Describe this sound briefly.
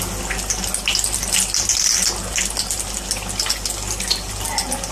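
Samosas deep-frying in hot oil: a steady sizzle full of rapid, irregular crackles and pops.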